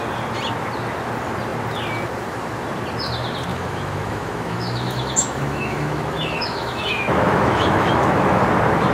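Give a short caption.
Small songbirds chirping.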